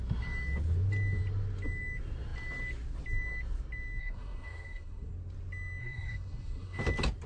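Toyota pickup's in-cabin reversing beeper over the engine and road rumble, maneuvering into a parking space: short high beeps at about two a second, then one longer beep about five and a half seconds in. Two sharp clunks near the end.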